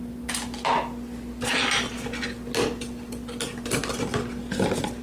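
Hands handling hard plastic and cardboard product packaging: about seven separate sharp clicks and knocks, with a short scraping rustle about two seconds in.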